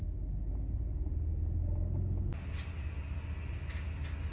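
Low rumble of a car rolling slowly, heard from inside the cabin. About halfway through the rumble thins and a brighter hiss comes in, with a couple of light knocks near the end.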